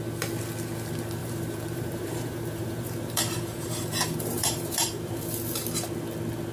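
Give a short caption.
Metal spatula clicking against a frying pan and steel plate as raw dough rounds are lifted and laid on the pan: a handful of sharp clinks.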